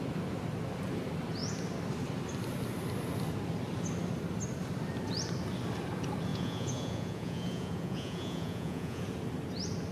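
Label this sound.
bird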